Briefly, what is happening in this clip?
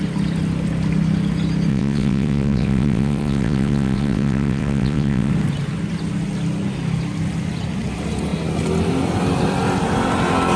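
A steady low engine hum.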